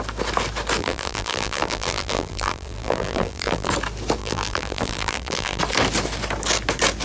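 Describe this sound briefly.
Scissors cutting through a sheet of paper along a drawn outline, with quick irregular snips and the paper rustling as it is turned.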